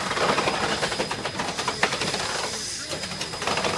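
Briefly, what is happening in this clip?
Southern Pacific 745, a 2-8-2 steam locomotive, pulling away slowly: exhaust chuffs from the stack over a steady hiss of steam.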